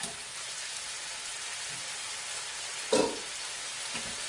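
Ribeye steak sizzling steadily in a frying pan, with one sharp loud clink about three seconds in.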